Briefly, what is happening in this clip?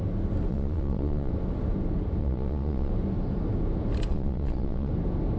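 Steady road and tyre rumble inside a Nissan X-Trail Hybrid cruising on an expressway at highway speed, with no change in pace.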